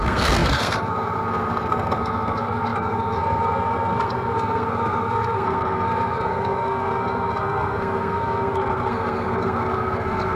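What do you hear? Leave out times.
John Deere utility tractor's diesel engine running steadily at working revs, heard from the operator's seat.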